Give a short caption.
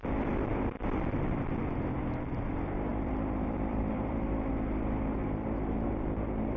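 ATV engine running under way, heard from the rider's seat: a loud, steady drone over a rush of noise.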